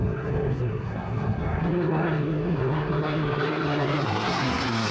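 Supermarine Spitfire's V12 piston engine and propeller in a low fly-past: a steady drone whose pitch drops about four and a half seconds in as the plane goes by.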